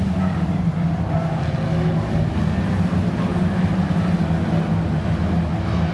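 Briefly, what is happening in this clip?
Several Lightning Rod oval-racing cars lapping the track together, their engines blending into a steady, continuous drone.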